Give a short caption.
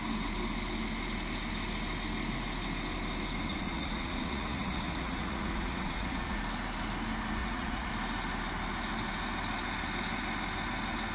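Northern Class 195 diesel multiple unit standing at the platform with its underfloor diesel engines idling, a steady, even hum.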